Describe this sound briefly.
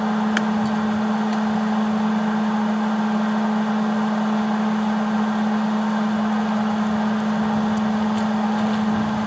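Electric welder running: a steady buzzing hum over an even hiss.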